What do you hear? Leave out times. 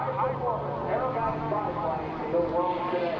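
Propeller engine of a single-engine aerobatic biplane running steadily at an airshow.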